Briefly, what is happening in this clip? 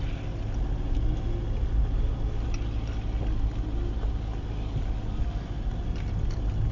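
Toyota Hilux pickup driving slowly along a rutted dirt track: a steady low engine and tyre rumble, with a few short knocks and rattles.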